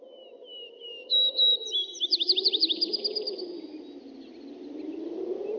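Birds chirping, with a fast trill a couple of seconds in, over a low howling wind that slowly rises and falls in pitch, fading in from silence.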